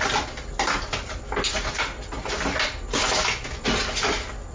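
Disposable aluminium foil pan crinkling and rattling as seasoned chicken pieces are turned and mixed by a gloved hand: an irregular run of crackles and rustles, with a sharper one near the end.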